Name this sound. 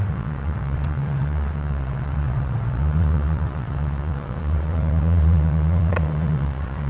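engine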